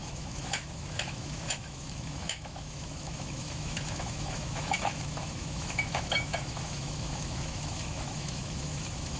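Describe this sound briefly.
Kitchen knife cutting an onion on a ceramic plate: irregular sharp clicks and taps of the blade on the plate.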